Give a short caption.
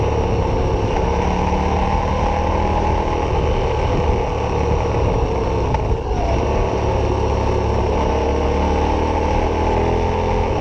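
KTM 1190 Adventure's V-twin with an aftermarket Wings exhaust, running under way with wind rush.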